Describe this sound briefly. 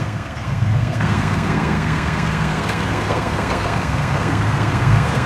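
Diesel engine of a Komatsu D31P small bulldozer working under load as it pushes dirt, its pitch rising and falling with the throttle.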